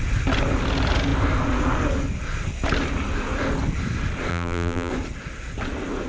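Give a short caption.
A mountain bike rolling fast over a hard-packed dirt singletrack: steady tyre noise with knocks and rattles as the bike goes over bumps, and wind rumbling on the microphone.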